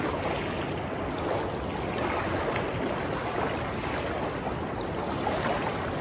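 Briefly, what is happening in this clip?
Choppy river water rushing and lapping against a sandy shore, with small waves splashing irregularly at the water's edge.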